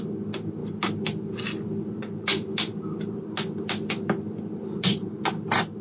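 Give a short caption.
A metal utensil mixing seasoned flour on a ceramic plate: irregular sharp clicks and scrapes against the plate.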